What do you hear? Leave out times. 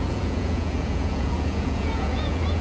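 Busy street ambience: vehicle engines and traffic rumble mixed with the chatter of passing pedestrians.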